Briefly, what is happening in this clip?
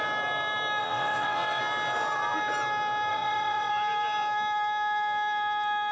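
Public-address microphone feedback: a steady high-pitched tone with overtones, held without wavering.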